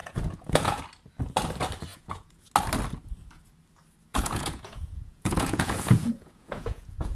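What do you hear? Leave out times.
Irregular crinkling, rustling and clicking of a shiny holographic plastic bag being handled while small toys are packed into it.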